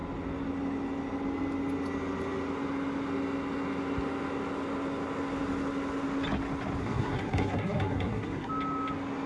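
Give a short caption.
John Deere compact track loader's diesel engine running steadily under load while it works dirt.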